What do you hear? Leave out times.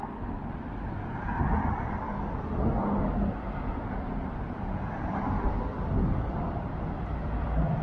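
Road traffic.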